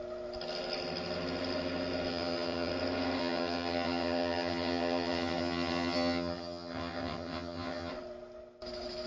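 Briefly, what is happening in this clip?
Small benchtop lathe motor running with a steady whine while a boring bar cuts the plastic webs out of a fan hub, a rough scraping over the hum in two long stretches as the cross-slide is fed in.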